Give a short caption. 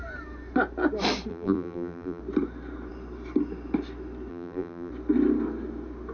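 Audio of an outdoor pickup basketball game: scattered short knocks of a basketball bouncing on the court, with faint voices.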